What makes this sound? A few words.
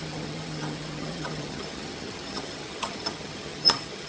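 clicks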